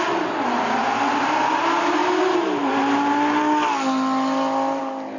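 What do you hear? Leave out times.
Audi R8's 5.2 FSI V10 through a Fabspeed valvetronic exhaust, accelerating hard past on the road. The note climbs and drops with each upshift.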